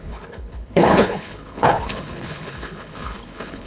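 Cardboard box and plastic bag being handled while unpacking: two sharp scuffs about one and two seconds in, then softer crinkling of the plastic wrap.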